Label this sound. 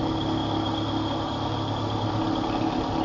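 milling machine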